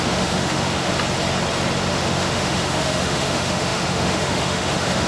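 Steady low hum with an even hiss over it: background room noise, with no distinct event.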